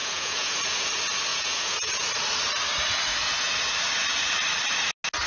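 Steam hissing steadily from the outlet pipe of a home-built rocket-stove steam boiler, with a split-second gap near the end.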